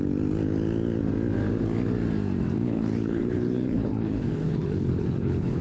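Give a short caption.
Honda CRF110 dirt bike's small single-cylinder four-stroke engine, heard close from onboard, revving up and down as it is ridden hard around a dirt track.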